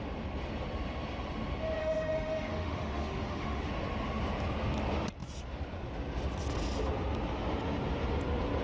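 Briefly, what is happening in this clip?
Metro train rumbling through the station.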